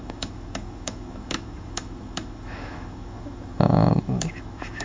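Sharp single clicks from the AnyTone 578 mobile radio's front-panel controls as the menu is scrolled, about two or three a second, with a short louder sound a little under four seconds in.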